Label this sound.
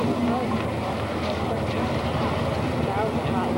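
fire truck engine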